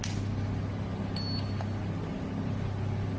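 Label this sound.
printer beep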